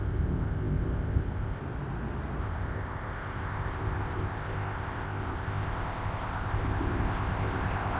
Moletai, Lithuania, soundscape at resort
spa hotel, some traffic...and forest